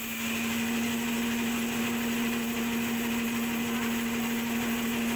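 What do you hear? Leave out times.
Large sawmill band saw running with a steady hum over a noisy rush as its blade cuts a log.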